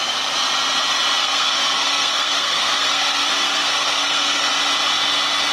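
Electric heat gun blowing hot air onto heat-shrink tubing over a crimped wire connector. It comes up to full speed in the first half second, then runs steadily as an even rush of air over a faint motor hum.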